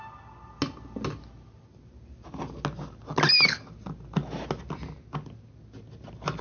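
Small plastic toy figures tapped and shuffled on a hard surface, a scatter of light clicks and knocks, with one short high squeak about three seconds in.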